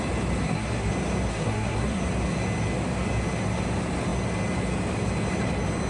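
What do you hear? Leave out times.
Steady, loud machine noise with a constant low hum and a faint high whine, unchanging throughout.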